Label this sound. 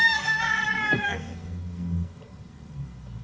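rooster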